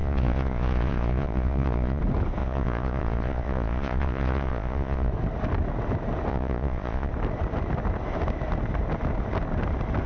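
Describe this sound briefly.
Wind rushing over the microphone of a Honda motorcycle at cruising speed, a loud continuous rumble, with the engine's steady hum and tyre noise underneath.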